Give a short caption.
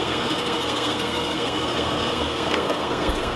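Bench drill press running steadily as it drills the thong hole through a 440C steel knife blank.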